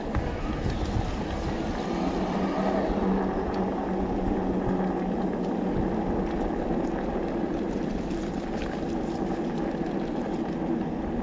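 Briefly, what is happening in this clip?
Electric mountain bike rolling over a dirt forest track: steady tyre rumble and crunch with wind on the action camera's microphone, and occasional clicks and knocks from the bike over bumps.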